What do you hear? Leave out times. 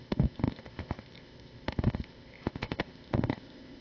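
Steady low electric hum heard underwater in a reef aquarium, as of the tank's pumps.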